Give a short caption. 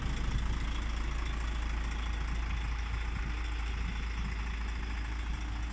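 DAF XF 105.410 tractor unit's 12.9-litre PACCAR MX straight-six diesel idling steadily, with a low rumble that swells and eases.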